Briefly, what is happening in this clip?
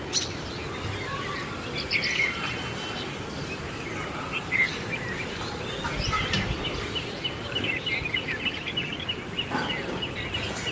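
Small birds chirping and calling over a low outdoor background hum.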